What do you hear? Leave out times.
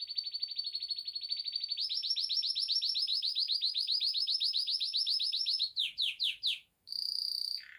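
Domestic canary singing.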